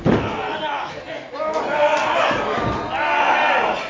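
A heavy slam on the wrestling ring about a third of a second in, followed by overlapping voices yelling around the ring.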